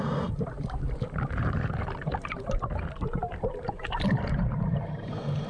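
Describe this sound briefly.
Scuba diver's regulator breathing heard underwater.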